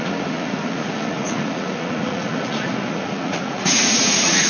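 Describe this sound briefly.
Steady engine and road rumble heard from inside a moving bus.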